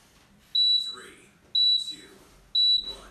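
Interval timer beeping the last seconds of a work interval: three short, high beeps about a second apart.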